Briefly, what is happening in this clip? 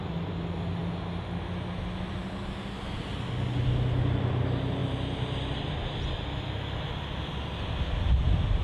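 Continuous low rumble of vehicle engines.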